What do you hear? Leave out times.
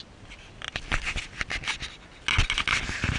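Action camera being handled close to its microphone.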